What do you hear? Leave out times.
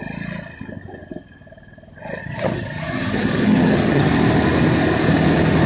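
Wind buffeting the microphone while moving fast along a road.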